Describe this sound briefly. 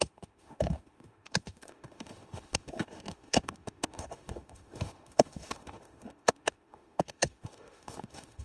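Hammer striking a steel chisel wedged in a granite crack, with clinks and scrapes of tools and broken rock.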